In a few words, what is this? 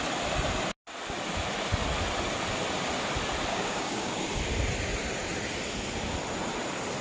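waterfall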